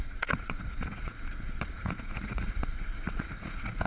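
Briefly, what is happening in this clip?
Mountain bike rolling fast along a woodland trail, heard from a handlebar-mounted camera.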